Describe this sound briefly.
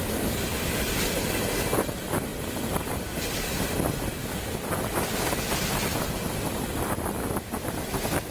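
Freight cars loaded with shipping containers rolling past close by: a steady rumble of steel wheels on rail, with irregular clacks as the wheels run over the track.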